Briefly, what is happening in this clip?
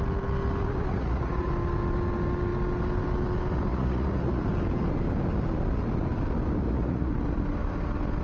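Benelli motorcycle engine under hard acceleration, heard from on board.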